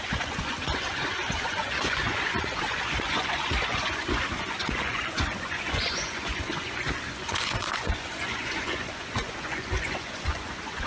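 Footsteps of a hiker on a dirt forest trail, scattered crunches with a quick run of louder ones about seven seconds in, over a faint steady hiss.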